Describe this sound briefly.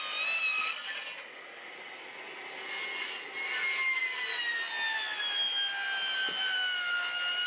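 Handheld circular saw running and cutting through a stack of vinyl siding panels, its motor whine sagging in pitch under load and recovering.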